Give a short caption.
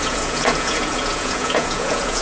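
Sliced onions sizzling faintly in hot oil in a pressure cooker, with a few sharp crackles and pops scattered through.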